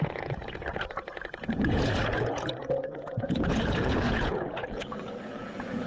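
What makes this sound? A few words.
underwater bubbles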